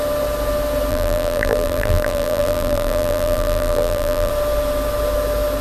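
Steady electrical hum and hiss of the recording setup, with a few faint clicks about one and a half to two and a half seconds in.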